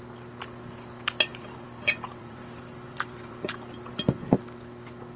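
Fork and knife clicking and tapping against a glass plate while cutting food: about ten light, scattered clicks, with a few stronger knocks about three-quarters of the way through.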